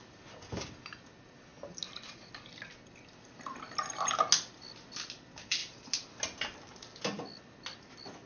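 Water poured from a thermos flask into a glass about three and a half seconds in, with light clinks and knocks of the glass and flask before and after.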